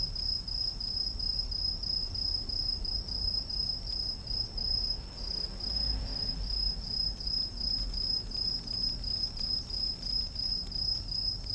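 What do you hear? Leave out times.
A cricket chirping.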